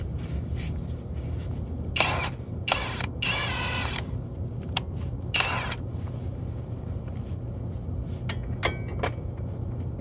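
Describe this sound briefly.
Scattered metal clinks and clanks of hand tools and suspension parts being worked on a car, a few with a short metallic ring, over a steady low hum.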